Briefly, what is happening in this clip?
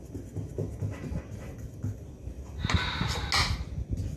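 Kitchen handling sounds: hands working and rolling soft bread dough on a stone counter.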